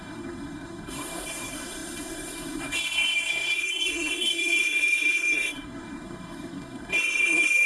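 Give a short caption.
Vehicle horn honking.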